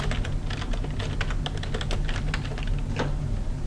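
Typing on a computer keyboard: a quick, uneven run of keystroke clicks that stops a little past three seconds in.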